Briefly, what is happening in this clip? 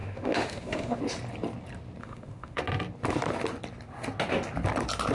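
Crunching of Takis rolled tortilla chips being bitten and chewed, with the crinkle of the foil snack bags as hands reach into them.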